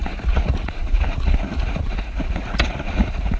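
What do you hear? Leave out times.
A trail runner's footfalls thudding in a quick, uneven rhythm on a dirt forest trail, with the camera jolting along and wind rumbling on the microphone.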